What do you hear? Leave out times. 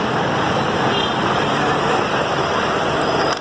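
Steady rushing noise of a flooded street, with faint voices in it.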